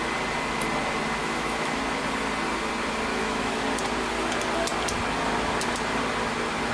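Steady hum of a drilling machine's motor running, with a few faint light clicks about three and a half to five and a half seconds in.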